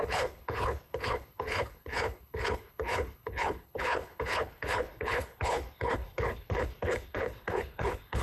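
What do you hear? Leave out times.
Flat metal scraper dragged over a wooden pistol stock, scraping off finish softened by paint stripper.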